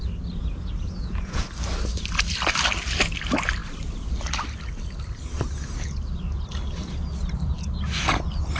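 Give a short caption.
A dog swimming and paddling in river water.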